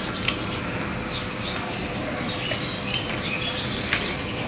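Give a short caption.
Fingers mixing rice and curry on a steel plate: soft wet squelching and small squeaks, with two sharp clicks of fingers against the plate, over a low steady hum.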